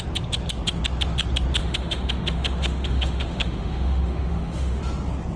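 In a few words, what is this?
kissing squeaks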